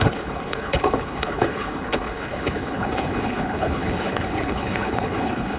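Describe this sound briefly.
Small folding shovel digging into stony soil.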